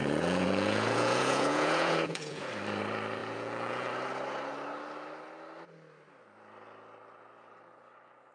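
Alfa Romeo MiTo engine and exhaust accelerating, rising in pitch, with a click and a drop in pitch about two and a half seconds in as it shifts up. It then pulls again and fades away, stopping shortly before the end.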